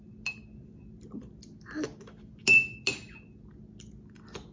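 A metal spoon clinking against a ceramic mug: a few sharp clinks, each with a brief ringing tone. The loudest two come close together about three seconds in.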